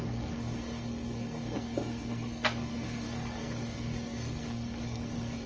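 Steady low mechanical hum with a pulsing undertone, with one sharp click a little under three seconds in and a few faint soft ticks.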